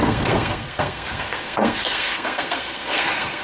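Knocks and clunks of hands-on building work on the wooden kiln: a loud knock at the start with a short rattle after it, a few small clicks, and another sharp knock about one and a half seconds in.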